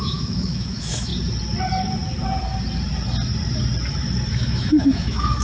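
Outdoor ambience: a steady high insect drone like crickets, with a few short bird-like calls over a low background rumble. About four and a half seconds in, two brief low sounds in quick succession stand out as the loudest thing.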